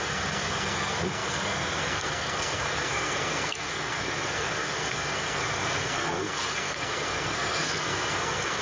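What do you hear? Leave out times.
Water sloshing and dripping as hands scoop a small koi out of a plastic viewing bowl and hold it up dripping, over a steady background hiss and hum.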